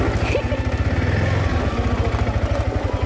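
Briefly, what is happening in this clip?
A sport motorcycle's engine running at low speed as the bike is ridden slowly, with a steady, even low pulsing.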